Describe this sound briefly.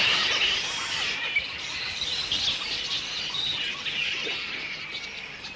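Black flying foxes calling in their roost: a dense din of many overlapping shrill, chattering calls.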